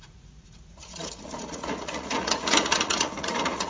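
Plastic hamster exercise wheel spinning fast under a running hamster: a rapid, continuous clicking rattle that starts about a second in and grows louder.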